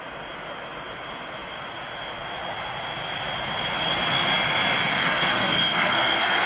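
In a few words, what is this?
jet aircraft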